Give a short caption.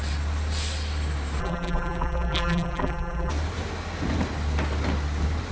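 Automated side-loader garbage truck idling with a steady low engine hum while its hydraulic arm grips a yard-waste cart and lifts it up over the hopper.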